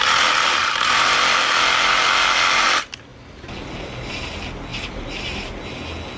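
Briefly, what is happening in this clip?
Knocks and handling sounds of work on a buried water pipe.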